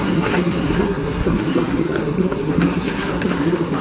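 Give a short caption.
Water sloshing and splashing as a large framed sieve net is dragged through shallow water and reeds and lifted out.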